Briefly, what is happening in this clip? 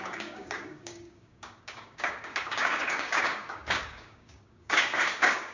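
A group of people clapping their hands together in bursts of rapid clapping that start loud and die away.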